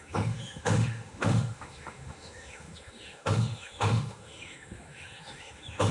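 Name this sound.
birds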